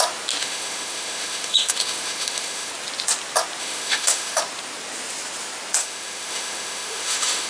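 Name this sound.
clicks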